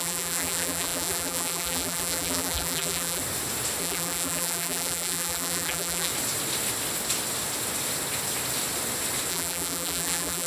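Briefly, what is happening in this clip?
Heavy rain falling steadily: a dense, even hiss made of countless small drop impacts, with no let-up.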